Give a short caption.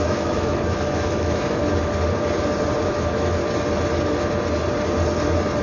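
Laser engraver raster-engraving wood: a steady machine hum of fans and motors, with a regular pulsing as the head sweeps back and forth.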